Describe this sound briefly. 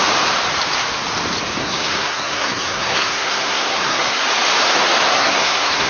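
Steady rushing noise of a rainstorm at the seashore: surf breaking on the beach and rain, with wind buffeting the microphone, all blended together.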